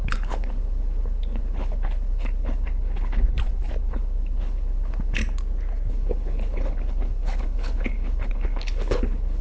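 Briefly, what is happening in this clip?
Close-miked chewing of raw salmon with sliced raw onion: steady wet mouth clicks and soft crunches over a low steady hum.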